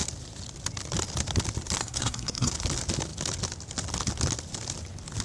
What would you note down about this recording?
some plastic protective tape playing in the wind